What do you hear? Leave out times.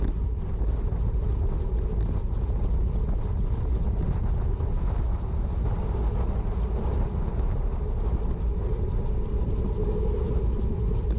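Heavy wind and road rumble on a bicycle-mounted camera's microphone at racing speed, about 25 mph, steady and unbroken. Scattered sharp ticks are heard through it.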